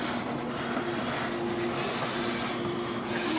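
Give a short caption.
Pizza-cutter-style iMac opening wheel scraping along the edge of the display glass as it cuts the adhesive holding the screen to the housing, worked back and forth.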